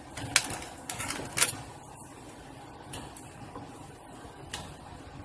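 Sharp snaps and clicks of king crab leg shell being cut with kitchen scissors and cracked apart by hand, close to the microphone. A quick run of snaps comes about half a second in, then a few single clicks.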